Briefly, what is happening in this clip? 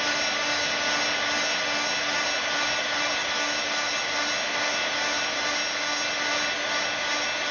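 Handheld craft heat tool running steadily, its fan giving a constant whir with a steady hum, as it dries shimmer spray on shrink plastic.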